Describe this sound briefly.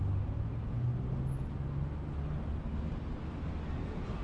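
Road and traffic noise from driving along city streets: a steady rush.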